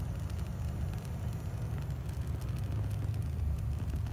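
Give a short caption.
Handheld jet torch running with a steady low rumble, while shimpaku juniper foliage crackles and pops as it burns.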